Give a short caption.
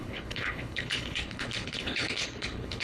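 Snow crab shells cracking and snapping as a cluster is broken apart by hand.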